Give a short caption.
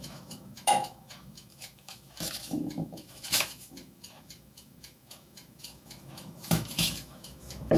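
Bowls and containers being handled and set down on a kitchen countertop.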